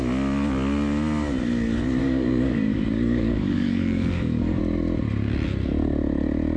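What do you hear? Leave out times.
2019 Husqvarna FC350, a 350cc single-cylinder four-stroke motocross bike, being ridden, its engine revving up and falling back again and again as the throttle is worked. The rider is holding it in third gear and not pushing it yet.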